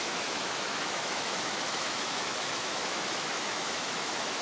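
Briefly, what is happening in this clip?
Fast river rapids rushing steadily.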